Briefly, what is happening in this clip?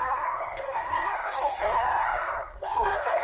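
A dog howling in long, wavering howls.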